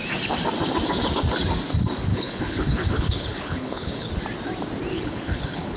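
A few short, high chirping calls about halfway through, over a steady high-pitched hiss, with scattered low thumps.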